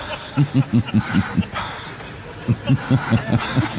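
A man's laughter in short, evenly spaced pulses, about five a second, in two bouts of roughly a second each.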